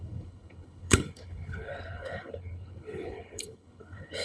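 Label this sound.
mouth sounds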